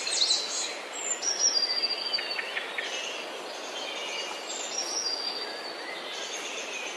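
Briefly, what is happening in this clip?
Songbirds chirping and calling: many short, high chirps and quick falling whistles repeating throughout, over a steady low hiss of outdoor ambience.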